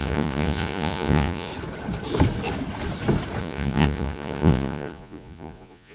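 Plastic pedal boat being pedalled as it backs up and turns, its paddle wheel churning and splashing the water in uneven strokes about once a second. The pedalling stops about four and a half seconds in, leaving only faint lapping.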